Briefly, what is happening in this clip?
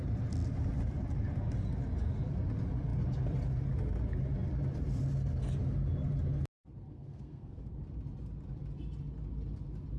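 Steady low rumble inside a moving aerial ropeway cable car, the cabin running along its cable with air noise at the window.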